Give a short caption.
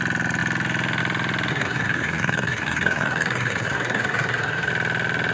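Single-cylinder Kubota ZT155 diesel of a two-wheel walking tractor running steadily at a constant speed while it pulls a loaded rice trailer through mud.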